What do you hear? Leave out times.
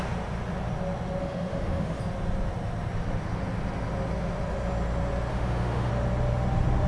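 Scania L94IB bus heard from the passenger cabin while under way: a low steady diesel drone with a faint whine that shifts in pitch as the bus changes speed.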